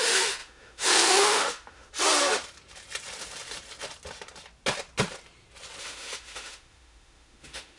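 Polyethylene self-seal poly mailer being ripped open and crumpled by hand: three loud plastic rips in the first two and a half seconds, then quieter crinkling with two sharp snaps about five seconds in.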